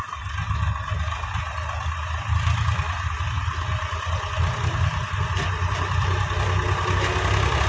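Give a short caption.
Diesel farm tractor engine running steadily as it pulls a trolley loaded with soil, growing louder as it draws close and comes alongside.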